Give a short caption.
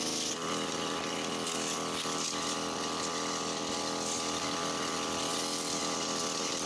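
Small petrol engine of a backpack power sprayer running steadily while it sprays pesticide from its nozzle.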